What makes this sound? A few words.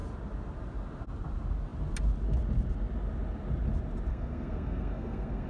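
car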